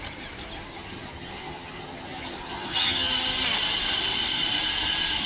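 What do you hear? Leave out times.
Mini metal lathe turning the corners of a square aluminium (dural) block spinning in a four-jaw chuck, the cutting tool making a loud, steady, high-pitched cutting noise.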